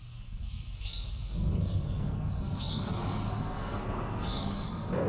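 Road traffic on the bridge overhead: a vehicle's rumble swells up about a second in and carries on loud and steady. Small birds chirp now and then over it.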